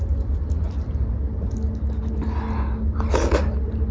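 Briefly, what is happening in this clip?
Close-up eating sounds: a person chewing soft rice and dal while her fingers mix the wet rice and dal in a steel plate.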